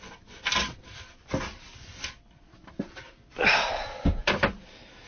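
Plywood lid being lifted out of a pine-framed box seat: scattered wooden knocks and scrapes, a louder scraping rustle nearly four seconds in, then a couple of low thumps as it is handled and set down.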